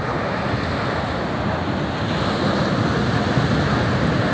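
Pacific surf breaking and washing in, a steady rushing noise that grows louder just after the start, with wind buffeting the microphone.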